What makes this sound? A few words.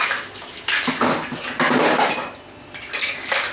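plastic toys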